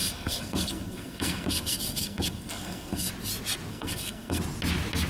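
Chalk on a blackboard: a quick, irregular run of short taps and scratchy strokes as lines and letters are drawn.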